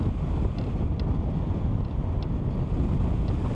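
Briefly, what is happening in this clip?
Steady, loud wind buffeting on the microphone, a low rumbling noise, with a few faint scattered ticks above it.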